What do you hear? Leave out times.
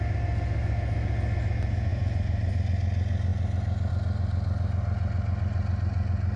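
Union Pacific diesel-electric freight locomotive idling: a loud, steady low hum.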